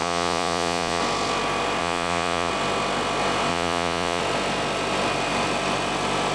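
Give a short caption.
Blown film extrusion line running: a steady mechanical drone with several constant tones from its motors and drives.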